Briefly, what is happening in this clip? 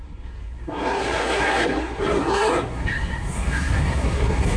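Air horn of a diesel freight locomotive sounding for a grade crossing: a short blast.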